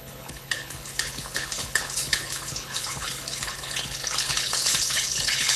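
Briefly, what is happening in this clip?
Cured pork and eggs sizzling in frying pans, with a metal spatula clicking and scraping against the pan.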